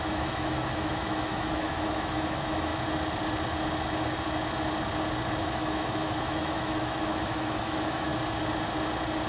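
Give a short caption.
Warner & Swasey No. 3 ram-type turret lathe running, its turret ram traversing under power feed: a steady mechanical hum with a constant tone.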